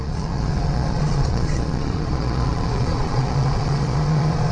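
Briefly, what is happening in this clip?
Renault 5 Alpine Turbo's turbocharged four-cylinder engine running hard under load. Its pitch steps down and climbs again several times with gear changes and brief lifts, over a steady rush of wind and road noise.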